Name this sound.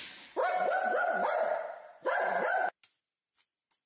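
dog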